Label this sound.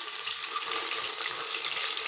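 frying onions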